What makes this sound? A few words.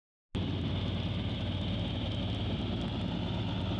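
engine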